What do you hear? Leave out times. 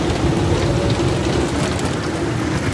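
Heavy rain pelting tin and plastic roof sheets: a dense, steady hiss of rain, dotted with scattered sharp ticks of drops striking the sheets.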